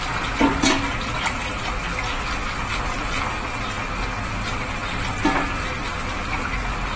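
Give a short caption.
Sugar syrup ladled from a steel pot and poured over bread rusks, a faint liquid trickle, with a few light clinks of the ladle and whisk against the metal pots.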